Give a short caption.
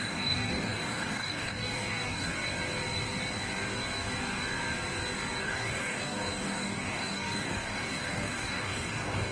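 Production-line machinery of an SPC vinyl flooring plant running: the extruder, calender rollers, conveyors and blower fans make a steady, even din with a thin high whine held throughout.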